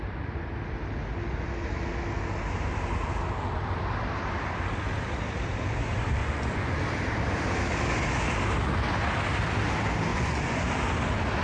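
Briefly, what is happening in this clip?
Jet airliner engine noise that builds steadily louder as the aircraft draws closer.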